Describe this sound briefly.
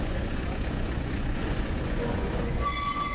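Steel wheels of historic tram 954 and its trailer 858 squealing on a tight curve over the rumble of wheels on rail.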